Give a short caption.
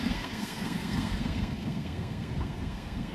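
Outdoor wind rumbling on the microphone over the wash of small waves at the shoreline.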